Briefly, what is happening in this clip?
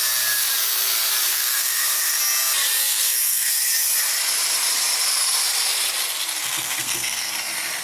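Angle grinder with a thin cutting disc cutting through a hardened 52100 steel bearing ring held in a vise, a loud steady grinding hiss.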